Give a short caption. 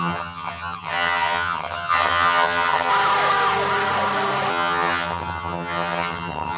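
Emergency-vehicle siren: a slow falling wail.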